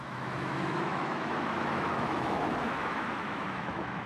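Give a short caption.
Cars passing one after another along a road, their engines accelerating. The revs climb in several passes.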